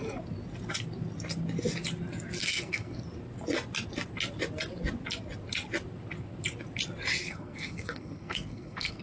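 Close-miked chewing of a mouthful of rice and chicken gizzard curry: irregular wet mouth clicks and smacks, several a second.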